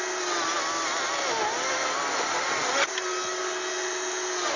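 Stihl MSA 200C 36-volt battery chainsaw cutting into a wooden beam under hard down pressure. It starts about a third of half a second in, and its motor whine sags in pitch as it bogs down in the cut. Near the end the whine falls away as the saw is driven toward a stall.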